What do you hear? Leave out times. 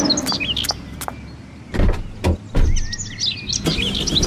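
Small birds chirping and tweeting throughout, as outdoor ambience.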